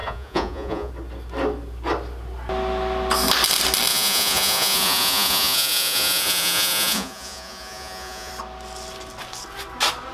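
A few metal knocks and clatter, then, about three seconds in, a MIG welder crackling and sizzling steadily for about four seconds as a mount is tack-welded onto the go-kart frame. It cuts off sharply and gives way to a quieter steady machine hum from a portable band saw running.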